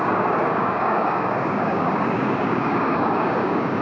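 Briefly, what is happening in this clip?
Jet airliner landing, its engines a loud, steady rush of noise.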